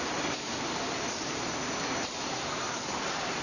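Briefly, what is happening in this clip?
PE protective film coating line running: a steady, loud machine noise, mostly an even hiss, with faint high-pitched whines on top.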